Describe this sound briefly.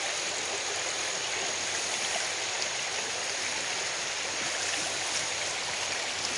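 Small shallow creek running over a stony bed and around fallen logs: a steady, even sound of flowing water.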